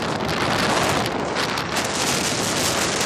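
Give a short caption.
Wind buffeting the microphone.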